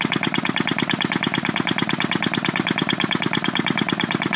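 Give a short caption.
A 65 mm prototype pneumatic ground-piercing tool (impact mole) hammering at a fast, steady, even rate as it runs on air through its hose.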